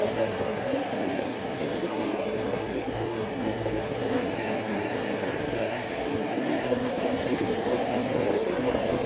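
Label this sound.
freight train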